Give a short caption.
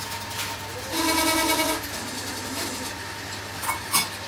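A four-column metal-forming press pressing cut metal discs into oil filter shells.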